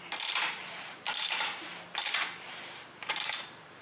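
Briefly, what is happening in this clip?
Ratchet wrench on the crankshaft bolt of an engine being turned over by hand.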